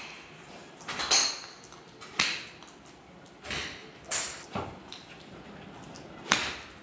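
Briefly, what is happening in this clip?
Golf clubs striking balls at a driving range: about seven sharp cracks at irregular intervals, several with a short metallic ring, from golfers in several bays.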